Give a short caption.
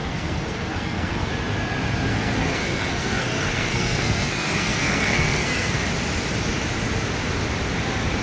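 Steady city traffic noise: a low hum of passing cars and street vehicles.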